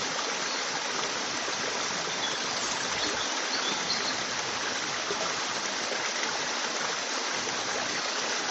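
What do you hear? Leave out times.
Steady, even rushing noise like a running stream, unchanged across the whole stretch, with no single sound standing out.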